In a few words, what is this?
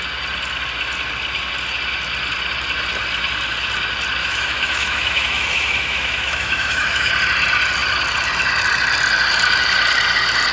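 model train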